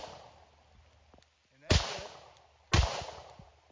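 Beretta 92FS 9mm pistol fired in single action. A shot is dying away at the start, then three more come about a second apart from about two seconds in, each ringing out for about half a second.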